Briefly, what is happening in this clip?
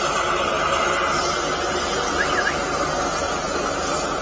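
High-pressure sewer jetter spraying water through its nozzle into a PVC pipe.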